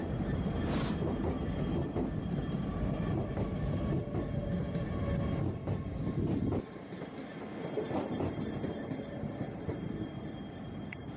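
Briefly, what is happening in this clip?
Freight train hauled by British Rail Class 66 diesel locomotives passing at low speed.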